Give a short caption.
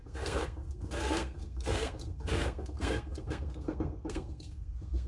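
Rotary cutter rolling back and forth along the edge of a metal ruler, slicing through a sheet of copy paper laid on a T-shirt.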